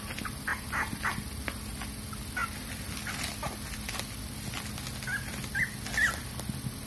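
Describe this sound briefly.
Pomsky puppy whimpering.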